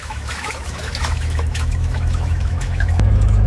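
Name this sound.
water sloshing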